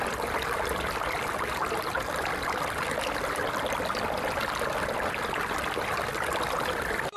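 Steady running-water sound, like a flowing stream, with fine splashing crackles throughout; it cuts off abruptly just before the end.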